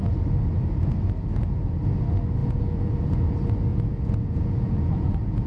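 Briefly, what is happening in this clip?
Steady cabin noise of an Airbus A319 on approach, heard from a window seat over the wing: a low rumble of engines and airflow over the extended flaps, with a faint steady hum above it.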